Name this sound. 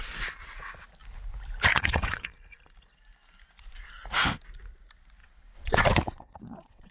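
water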